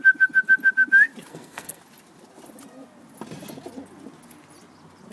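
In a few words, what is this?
pigeon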